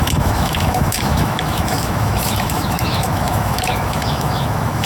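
Light, irregular clicks and taps of a screwdriver and small screws against a metal patio umbrella pole as the crank assembly is screwed back into place.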